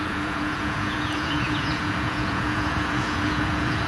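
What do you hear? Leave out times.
ZSSK electric locomotive hauling a passenger train as it slowly approaches.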